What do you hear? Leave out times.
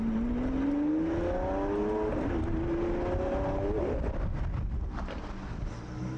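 High-performance car engines revving and accelerating, the pitch climbing and falling again and again.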